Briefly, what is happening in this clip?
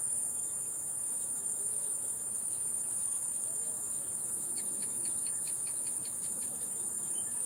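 Steady high-pitched chorus of insects over a low, uneven rumble of wind.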